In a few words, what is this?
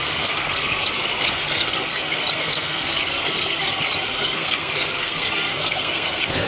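cricket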